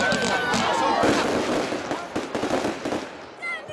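A firework shooting a column of white sparks skyward with a loud, crackling hiss that dies away after about three seconds. People's voices come in near the end.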